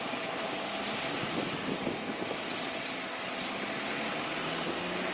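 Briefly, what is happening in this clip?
Diesel engines of an approaching freight train led by a GE ET44AH locomotive, a steady drone with a few faint held tones.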